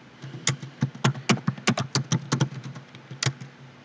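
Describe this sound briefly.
Typing on a computer keyboard.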